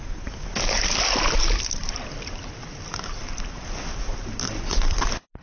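A walleye splashing into the water as it is released down an augered hole in the ice, about half a second in, followed by hand and clothing noise and a few knocks near the end.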